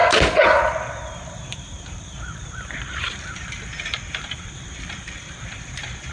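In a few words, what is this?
compound bow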